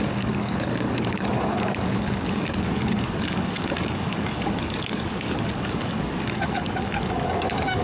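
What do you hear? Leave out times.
Bicycle rolling along a paved street: a steady rush of tyre and wind noise with scattered sharp clicks and rattles.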